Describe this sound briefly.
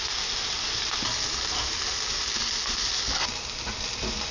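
Chopped kimchi and onion sizzling as they fry in a nonstick pan, stirred so the utensil scrapes and taps against the pan.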